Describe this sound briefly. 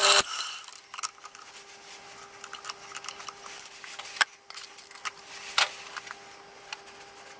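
Milling machine drilling clearance holes into a steam-cylinder end cover.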